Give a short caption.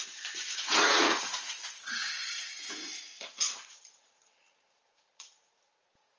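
Craft materials being handled and rustled on a table: two loud rustles.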